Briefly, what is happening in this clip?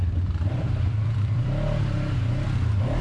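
Segway Fugleman UTV's twin-cylinder engine running at low, part-throttle revs, its note rising and falling a little.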